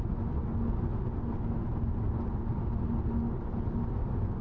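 Steady road noise inside a car's cabin at highway speed: low tyre and wind roar with a constant engine hum.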